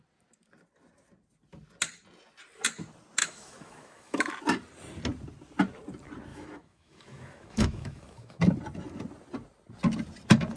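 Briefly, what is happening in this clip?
Irregular clicks, knocks and clatter of a wooden play kitchen being handled: the toy oven door is opened and toy cookware is rummaged inside.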